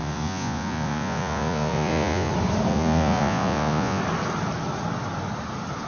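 Noise of a passing vehicle, swelling to its loudest about three seconds in and then fading.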